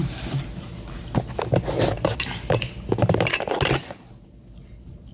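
Handling noise close to the microphone: a quick run of clicks, knocks and rustles as the camera or phone is bumped and moved. It stops abruptly about four seconds in, leaving a quiet room hum.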